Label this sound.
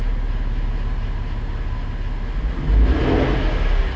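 car exhaust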